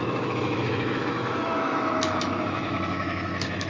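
Class 68 diesel engine sound from a model locomotive's LokSound 5 sound decoder, playing through an EM2 speaker: a steady diesel drone as the loco runs. Two pairs of sharp clicks come from the track about halfway through and again near the end.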